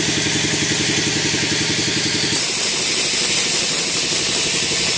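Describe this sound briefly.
Band sawmill running as it rips a teak log, a steady motor drone mixed with the hiss of the blade.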